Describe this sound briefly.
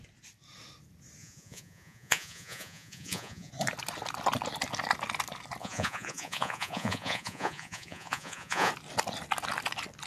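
Dog eating soft food of chicken, rice and lentils from a bowl.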